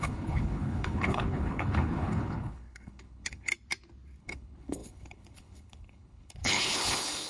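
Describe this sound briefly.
Clicks and knocks of a thin cutting disc being fitted to an angle grinder.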